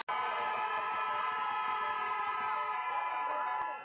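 Several horns blown together as one loud, steady, clashing blare held for over three seconds, some dropping out near the end. The audio cuts out for an instant just after the start.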